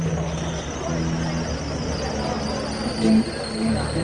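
Solo guitar through a PA playing slow, sustained low notes one after another, the loudest a little past three seconds in, over crowd chatter and a faint steady high whine.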